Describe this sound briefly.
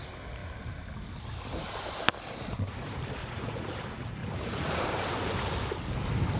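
Small waves washing on a sandy beach, with wind buffeting the microphone.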